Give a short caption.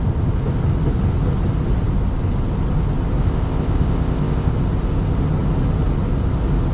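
Steady low engine drone and road noise inside a truck cab driving at highway speed.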